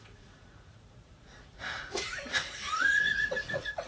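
Women laughing, beginning about two seconds in after a quiet pause, with a high squeal that rises and holds briefly near the end.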